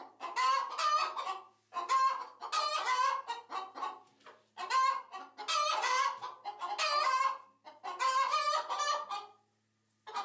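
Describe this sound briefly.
Chickens clucking loudly, one call after another.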